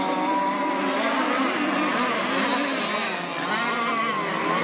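Engines of radio-controlled model hydroplane race boats running at high revs, a high whine with several pitches wavering and gliding up and down as the boats race.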